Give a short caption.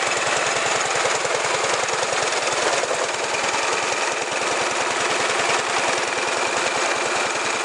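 1935 International LB single-cylinder engine running steadily, with a rapid, even knocking beat.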